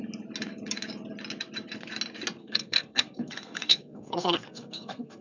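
Scattered light metallic clicks and ticks, growing more frequent about halfway through, as tools and engine parts are handled, over a faint steady hum.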